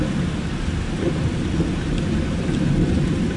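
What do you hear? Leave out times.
Thunder rumbling over steady rain.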